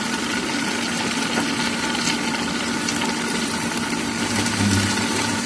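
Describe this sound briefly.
Spicy pork rib stew (mulgalbi) boiling in a frying pan on the stove: a steady bubbling hiss over a low hum.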